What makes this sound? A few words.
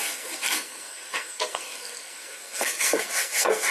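woodworking tool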